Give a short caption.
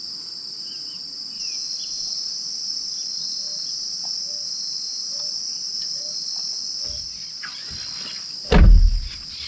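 Steady, high-pitched chorus of insects.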